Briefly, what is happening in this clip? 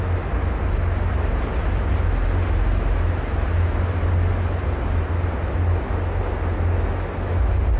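Dark ambient drone: a deep, steady low rumble under a wash of hiss.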